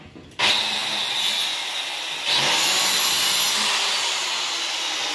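Handheld electric cutter machine starting up about half a second in and cutting into the edge of a plywood door to notch the recess for a brass L-hinge. The noise gets louder about two and a half seconds in.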